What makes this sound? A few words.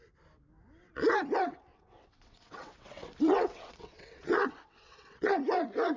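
dog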